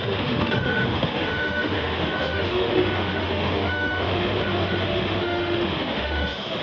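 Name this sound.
backup alarm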